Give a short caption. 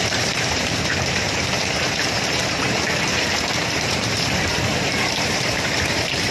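Heavy storm rain pouring steadily onto a rooftop, potted plants and standing water, with scattered sharper drop hits.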